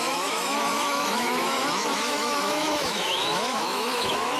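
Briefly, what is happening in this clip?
A pack of 1:5-scale petrol RC cars racing, their small two-stroke engines revving and overlapping, each rising and falling in pitch continuously as the cars accelerate and brake around the track.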